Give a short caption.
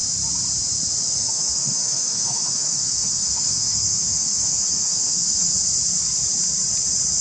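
Steady, loud, high-pitched insect chorus that keeps up without a break.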